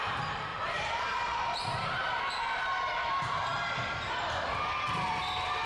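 Volleyball rally on a hardwood gym court: sneakers squeak sharply as players move, the ball is struck a few times, and players call out over steady crowd noise.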